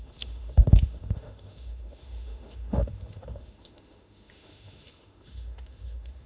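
Someone eating rice with their hand from a steel plate: chewing, with fingers mixing rice against the plate, and two loud thumps, one about half a second in and another about two and a half seconds in.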